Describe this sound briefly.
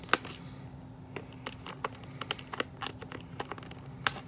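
Clear plastic blister packaging crinkling and clicking as it is handled and snipped with small nippers, with irregular sharp clicks throughout.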